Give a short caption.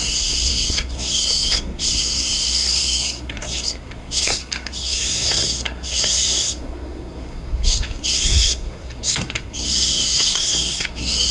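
Small electric drive motors of a 3D-printed four-track robot whining in stop-start stretches as it is driven, mixed with sharp clicks and knocks of its plastic tracks on tiled stair steps.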